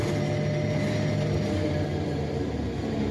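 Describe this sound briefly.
Interior of a 2006 Orion VII hybrid transit bus on the move: the hybrid drivetrain hums steadily, its pitch gliding up and down as the bus speeds up and slows, over road noise and rattles.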